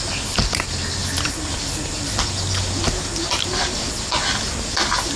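A few sharp single clicks of a computer mouse, the loudest about a second in and another just before the end, with fainter clicks in between.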